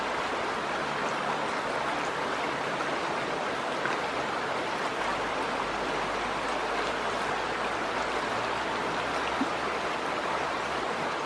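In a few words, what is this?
river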